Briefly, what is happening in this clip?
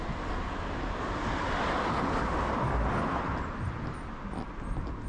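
A car passing by on the street.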